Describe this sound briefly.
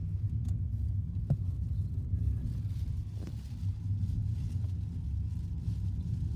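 Steady low rumble of a car driving, heard from inside the cabin.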